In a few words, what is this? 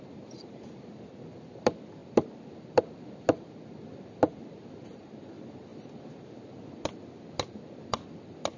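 knocking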